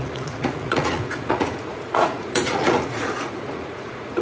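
Steel ladle stirring thick chicken curry in a steel pot, scraping and clinking against the pot's sides at irregular intervals, about eight times.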